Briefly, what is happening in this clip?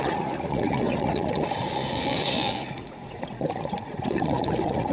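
Scuba diver's regulator breathing heard underwater.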